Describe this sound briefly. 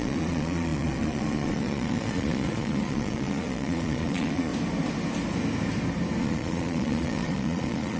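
Gas-fired heat cannon running steadily, its burner and fan blowing hot air onto stretch-ceiling film to soften it so the film can be stretched and tucked into the wall profile.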